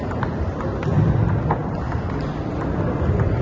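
Table tennis rally: the ball clicks off rackets and table in an irregular series of sharp clicks, over the steady hubbub of a crowded hall.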